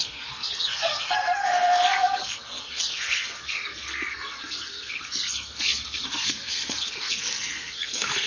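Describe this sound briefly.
Small birds chirping and twittering.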